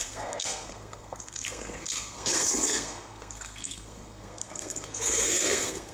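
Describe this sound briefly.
Close-mic wet chewing and biting of soft, gelatinous pork skin rolls in spicy sauce: many small sticky mouth clicks and squelches.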